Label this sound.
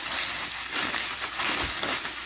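footsteps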